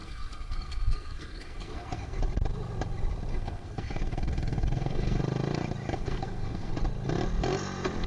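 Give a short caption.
Small motor vehicle engine running as it drives across open ground, its pitch rising and falling with the throttle.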